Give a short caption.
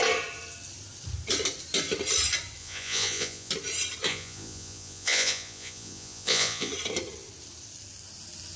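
Stainless steel kitchenware clinking.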